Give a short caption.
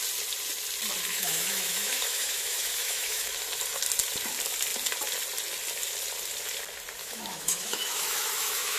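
Marinated goat meat sizzling as it fries in hot mustard oil in a pressure cooker: a steady frying hiss, with a few clicks of a spatula stirring against the pot.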